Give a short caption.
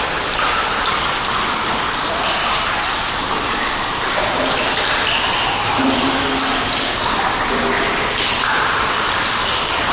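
Water dripping in a cave: drops falling irregularly into pooled water, each a short plink at a different pitch, over a steady hiss.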